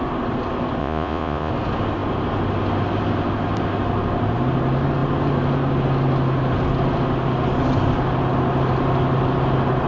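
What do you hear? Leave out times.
Steady engine hum and tyre and road noise inside a pickup truck's cab cruising at highway speed.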